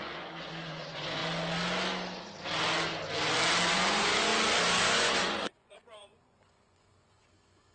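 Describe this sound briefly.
Ford Mustang drift car revving hard while sliding, its engine pitch climbing and falling over loud tyre noise.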